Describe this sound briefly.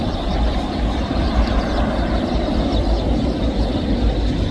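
Diesel locomotive hauling a passenger train as it approaches.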